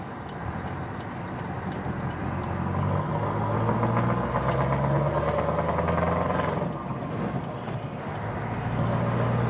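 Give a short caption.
Scania 164 L 480's 16-litre V8 diesel heard from inside the cab on the move.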